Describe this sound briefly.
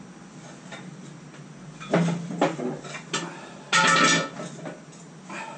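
Metal tools and parts being handled.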